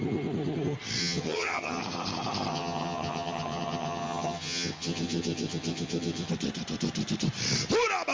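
A man's voice through a microphone and PA uttering fast repeated syllables and a rapid rolling trill rather than plain words. Two loud shouts sweep sharply down in pitch, about one and a half seconds in and near the end.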